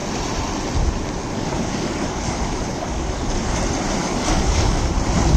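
Shallow river water sloshing and rushing as an elephant wades through it, with wind buffeting the microphone. The rumble grows louder near the end.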